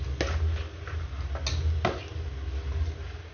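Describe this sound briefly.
A metal spoon knocking and scraping against an aluminium cooking pot and a plastic bowl as raw chicken pieces are tipped in and stirred: a series of separate clinks and knocks.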